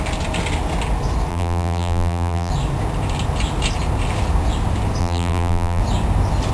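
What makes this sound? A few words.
bird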